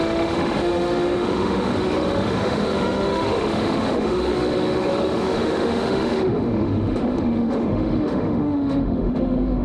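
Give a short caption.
BMW S54 3.2-litre straight-six in an E36 race car, heard from inside the car and running under racing load.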